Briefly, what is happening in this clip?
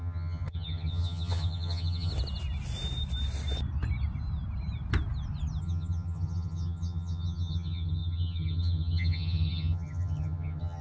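Small songbirds singing.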